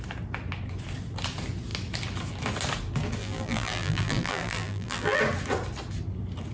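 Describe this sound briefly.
Sheets of paper being folded and creased by hand on a tabletop: scattered soft rustles, crinkles and light taps.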